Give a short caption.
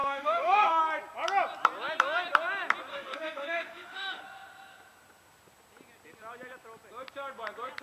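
A single sharp crack as a cricket ball meets the bat.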